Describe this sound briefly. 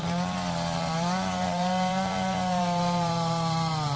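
Chainsaw cutting into a rubber tree trunk.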